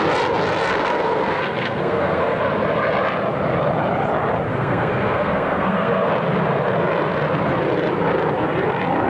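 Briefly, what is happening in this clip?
McDonnell Douglas F-15 Eagle's twin jet engines running in afterburner through a demonstration, a continuous loud roar with a swishing rise and fall in tone as the jet turns.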